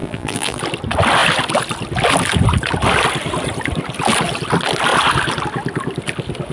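Choppy water sloshing and slapping against a small boat's hull, with wind on the microphone and a few sharp knocks, the loudest about three and a half seconds in.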